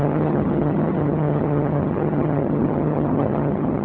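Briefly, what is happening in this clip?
Steady rushing, rumbling outdoor noise from amateur footage of the Beirut port smoke plume.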